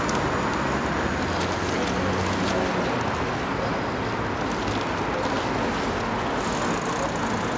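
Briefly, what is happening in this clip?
Street traffic: a steady wash of passing cars.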